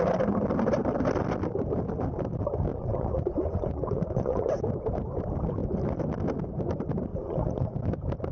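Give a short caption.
Muffled rushing of river current over a rocky shoal, heard with the camera held underwater, with scattered faint clicks.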